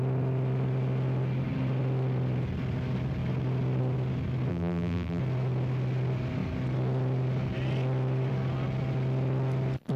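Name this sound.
engine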